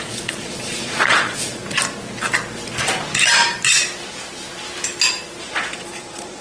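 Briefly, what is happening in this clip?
Metal fork beating eggs in a non-stick frying pan, clinking and scraping against the pan's base in irregular strokes.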